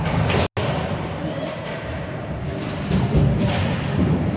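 Ice hockey play: stick and puck knocks and thuds against the rink boards, several in a few seconds over steady background noise, with a brief cut-out in the sound just under a second in.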